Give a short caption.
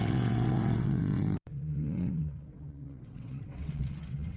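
Off-road desert race trucks passing at speed, their engines revving hard with the pitch swinging up and down as the throttle and gears change.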